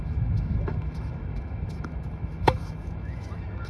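Tennis racquet striking the ball in a forehand rally: one sharp, loud hit about two and a half seconds in, with a fainter knock of the ball about a second in, over a steady low rumble.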